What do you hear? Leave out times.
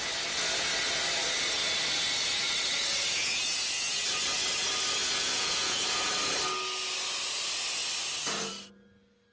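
Makita angle grinder cutting across a thin aluminium flap: a loud, steady screech of disc on metal.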